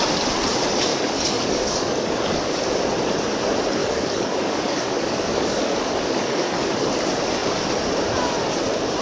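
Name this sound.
river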